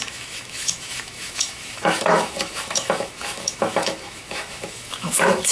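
Parts of a needlepoint frame being handled and fitted together: a crossbar end being worked into a hole in the side bar. Scattered knocks, clicks and scraping, with louder knocks about two seconds in and again near the end.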